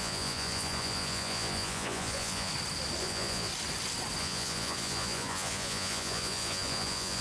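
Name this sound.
insect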